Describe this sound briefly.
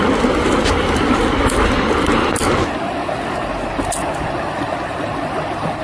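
Small twig campfire crackling.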